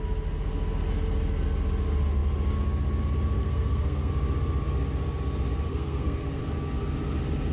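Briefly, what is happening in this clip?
Steady low rumble of a diesel railcar under way, heard from inside the passenger cabin, with a faint whine that climbs slowly in pitch over most of the stretch as the train gathers speed.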